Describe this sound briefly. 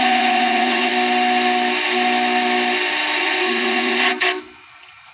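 Steam whistles blown on compressed air. First a single-note whistle sounds a few short, hissy blasts.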